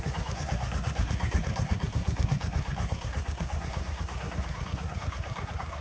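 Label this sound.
truck engine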